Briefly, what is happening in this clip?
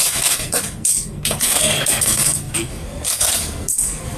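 Irregular clicking, tapping and rattling of hard plastic parts and packaging being handled while a toy shotgun is unboxed.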